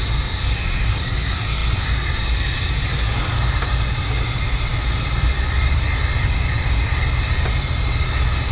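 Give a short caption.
A steady low rumble.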